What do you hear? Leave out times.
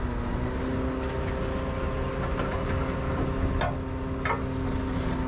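Heavy rotator wrecker's diesel engine running at a steady raised speed, its pitch dipping and recovering a few times.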